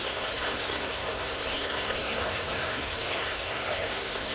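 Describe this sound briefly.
Chopped tomatoes and vegetables sizzling steadily in a frying pan on the hob, a constant fine crackling hiss.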